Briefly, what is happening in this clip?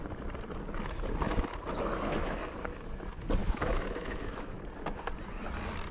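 Mountain bike riding down rough off-road singletrack. The tyres roll over dirt and roots, and the bike rattles and knocks irregularly over the bumps.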